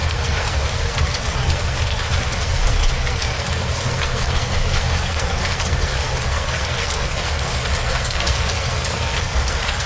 I left my Zoom H2 under the eave for some minutes while rain was falling. There's a distant plane, some very weird-sounding dogs barking, some birds, and lots of drips and drops everywhere.
2 July 2016, ~18:00